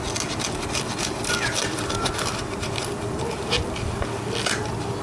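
Paper envelope of a trading-card pack being peeled open by hand: soft crackling and scattered clicks as the old, stiff glued flap comes away, with two sharper snaps, about one and a half seconds in and near the end.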